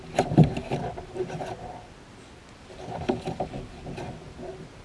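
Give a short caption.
Handling noise on a plastic kayak as a fish is landed: irregular bumps, knocks and rustling of rod, line and hands against the hull, in bursts with quieter gaps.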